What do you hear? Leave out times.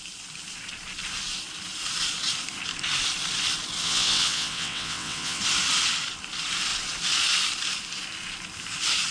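Skis sliding and scraping over hard-packed snow through a run of turns, the scraping swelling and easing with each turn.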